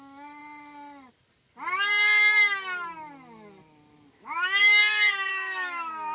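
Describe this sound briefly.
Two domestic cats in a face-off caterwauling: long, wavering yowls, the threat calls of a fight about to break out.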